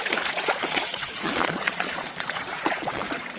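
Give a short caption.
Pond water splashing and trickling in many small, irregular splashes.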